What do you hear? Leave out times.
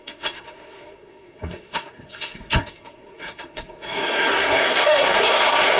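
A few light clicks and taps.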